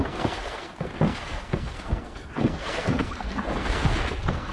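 Choppy sea slapping and splashing irregularly against a kayak's hull, with wind buffeting the microphone.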